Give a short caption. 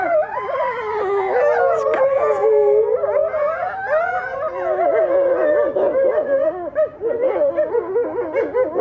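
A pack of wolves howling together in chorus, many long calls overlapping and gliding up and down in pitch.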